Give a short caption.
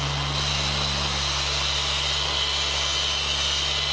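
Rupes Bigfoot dual-action polisher with a yellow foam polishing pad, running steadily as it is worked across a car's door panel in the fine-polish refining stage. A steady motor hum with a high whine.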